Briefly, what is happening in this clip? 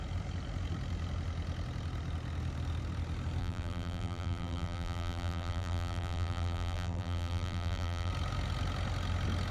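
Antique tractor engines running at a steady speed.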